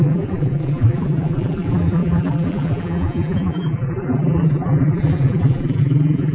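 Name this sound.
wind noise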